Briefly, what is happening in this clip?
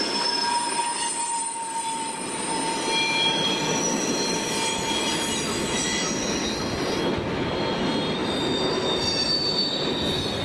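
Burlington Northern freight train rolling past, its steel wheels squealing against the rails in a changing set of high-pitched squeals over the rumble and clatter of the cars.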